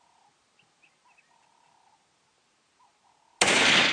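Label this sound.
rifle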